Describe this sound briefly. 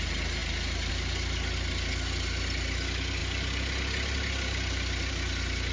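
Old Oldsmobile engine running steadily just after starting, heard close up from the engine bay.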